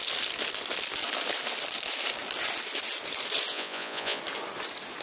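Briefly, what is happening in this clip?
Clear plastic bag wrapping a magazine crinkling and crackling as it is handled and opened to get at the trading cards inside.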